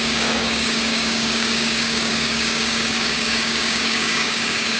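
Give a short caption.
Steady hiss of escaping steam from standing steam locomotives 3801 and 3526, with a constant low hum underneath.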